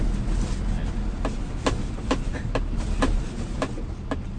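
Steady low road and engine rumble inside a moving car's cabin, with a string of short sharp ticks about two a second.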